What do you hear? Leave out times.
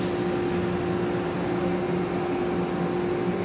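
Thermwood CNC router running: a steady machine hum with several held tones, and a couple of brief whines as the head moves.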